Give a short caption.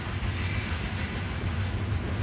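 Freight train of hopper cars rolling past, wheels clicking and squealing briefly, over a steady low diesel drone.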